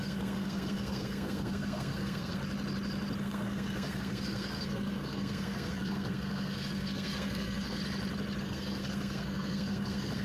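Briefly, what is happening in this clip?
Outboard motor of an inflatable boat running steadily at slow trolling speed, an even low hum with no change in pitch.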